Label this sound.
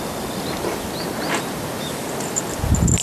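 cat toy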